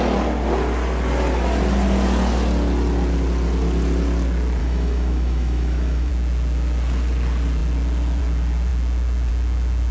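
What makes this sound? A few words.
race cars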